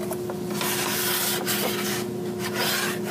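A picture book's paper page turned by hand: a rustle of paper rubbing for just under a second, then a shorter rustle as the new spread is smoothed down, with a few light taps and a faint steady hum underneath.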